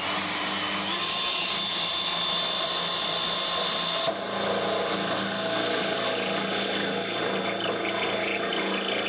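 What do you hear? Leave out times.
Cordless Makita drill spinning a spot weld cutter into the steel floor pan to cut out a spot weld.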